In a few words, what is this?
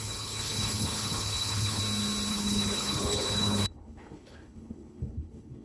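cordless drill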